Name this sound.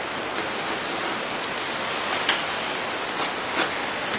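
pencil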